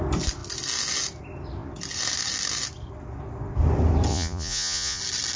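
Wire-feed (MIG) welder arcing in short stop-start bursts of crackling hiss as spot welds are laid to tack a sheet-metal rust-repair patch onto a Jeep body: three brief bursts, then a longer one of about two seconds near the end. A brief low thump comes about three and a half seconds in.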